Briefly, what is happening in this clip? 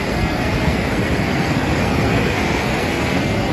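Steady wash of sea surf breaking on a sandy beach, with wind buffeting the microphone.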